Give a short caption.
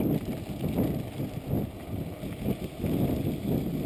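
Mountain bike riding over a bumpy dirt trail.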